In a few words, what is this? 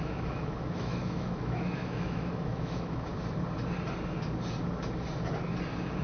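machine hum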